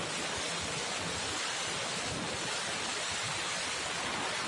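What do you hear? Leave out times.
Loud, steady rush of wind over the microphone of a Bajaj Pulsar RS 200 ridden flat out at about 130 to 145 km/h, with its single-cylinder engine only faintly heard underneath.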